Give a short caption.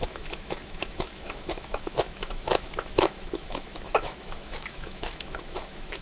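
Close-miked chewing of spicy seasoned raw oyster salad with vegetables: a steady run of crunchy bites and short sharp mouth clicks.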